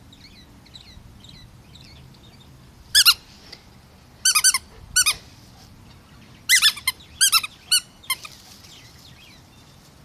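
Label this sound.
squeaky toy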